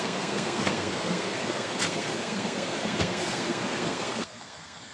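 Steady rushing outdoor noise with a few faint clicks, dropping away abruptly about four and a half seconds in.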